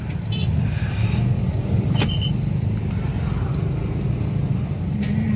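Car's engine and road noise heard from inside the cabin, a steady low rumble. There is a sharp click about two seconds in and another about five seconds in.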